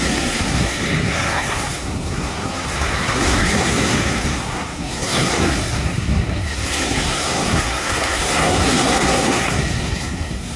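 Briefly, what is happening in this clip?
Wind buffeting the microphone over small waves washing onto a sandy shore.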